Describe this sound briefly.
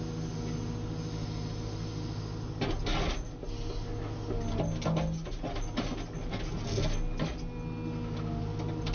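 Caterpillar 432F2 backhoe loader heard from inside the cab: the diesel engine runs steadily under load while the backhoe hydraulics whine and shift in pitch as the arm digs around a large rock.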